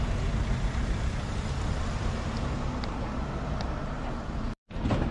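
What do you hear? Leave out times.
Car on the move.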